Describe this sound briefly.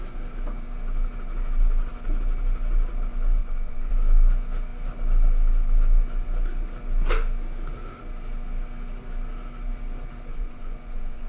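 Graphite pencil drawing on sketchpad paper: continual quick, scratchy strokes with a couple of sharper ticks, over a low steady hum.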